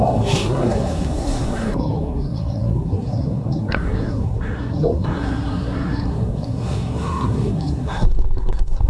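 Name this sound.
wind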